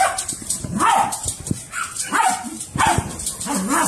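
Small black dog barking repeatedly, about six short barks spaced well under a second apart.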